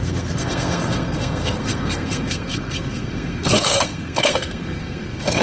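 Paintbrush bristles scrubbing the wet, greasy crankcase of a dismantled motorcycle engine coated in a detergent-and-petrol cleaner. Quick light brushing strokes come first, then three louder scrubs in the last two seconds.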